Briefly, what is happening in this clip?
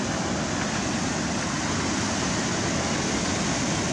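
Steady rush of sea surf breaking, with wind rumbling on the microphone.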